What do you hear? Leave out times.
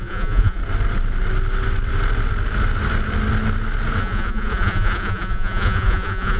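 Hatchback being raced around a road course, heard on a microphone mounted outside the car: a steady heavy wind rumble, with the engine note faintly rising and falling underneath as the driver works through the corners.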